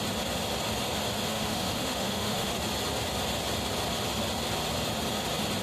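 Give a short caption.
PA loudspeakers playing a steady, even, full-range noise test signal that does not change, the measurement signal used for a Smaart Live loudspeaker measurement.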